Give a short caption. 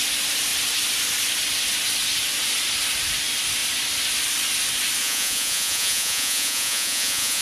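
Stanley 2150 electric pressure washer running with the trigger held: a steady motor-pump hum under the loud, even hiss of a narrow zero-degree water jet striking brick.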